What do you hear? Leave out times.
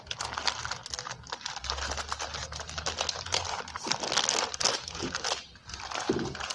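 Plastic-wrapped party table cover packet being crinkled and squeezed in the hands: a continuous, irregular crackling.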